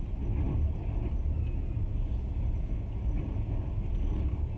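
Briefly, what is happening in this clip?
Passenger train running at speed, heard from on board: a steady low rumble of wheels on rails and the moving carriage.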